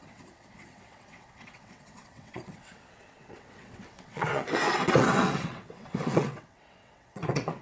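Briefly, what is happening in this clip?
Pine boards and blocks handled on a wooden workbench.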